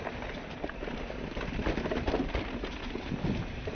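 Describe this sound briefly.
Orbea Wild FS electric mountain bike ridden fast over leaf-covered singletrack: tyres rolling through dry fallen leaves, with wind on the microphone and scattered knocks and rattles from the bike over bumps.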